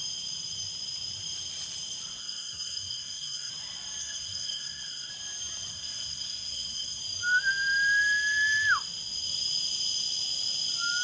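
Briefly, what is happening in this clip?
Steady high-pitched drone of insects.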